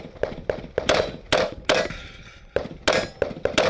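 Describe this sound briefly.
Handgun fired in rapid strings of shots, pistol-competition style, with short pauses between the strings as the shooter moves and reloads. Now and then a steel target rings briefly after a hit.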